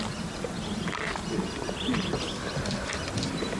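Lions feeding on a waterbuck carcass: short, crackly chewing and crunching at meat and rib bones, about once a second.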